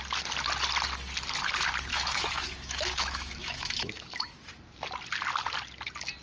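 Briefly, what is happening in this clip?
Water sloshing and trickling as vegetables are washed by hand in a steel bowl, coming in repeated swells.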